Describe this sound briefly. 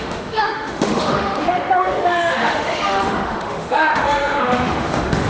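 A basketball game on a hardwood gym floor: the ball bouncing as it is dribbled, over indistinct voices of players and onlookers calling out, echoing in the large hall.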